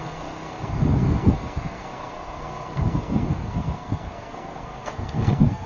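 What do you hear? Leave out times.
Motorcycle engine running as it is ridden slowly.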